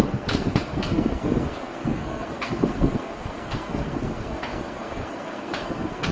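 Chalk writing on a chalkboard: scratchy strokes with irregular sharp taps as the chalk strikes the board, about a dozen taps in all.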